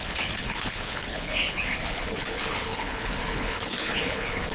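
Raw cabbage being sliced on a bonti, an upright blade fixed to a wooden base on the floor: a few short cutting sounds, the loudest about four seconds in and just before the end, with quiet between.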